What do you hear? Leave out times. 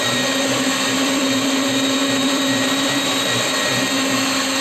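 Electric meat grinder running steadily as it pushes kibbeh mixture through its plate, its motor giving a continuous hum with a steady whine that dips briefly a few times.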